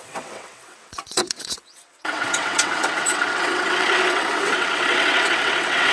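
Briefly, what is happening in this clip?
Farm tractor engine running while towing an empty flatbed trailer, with scattered rattles.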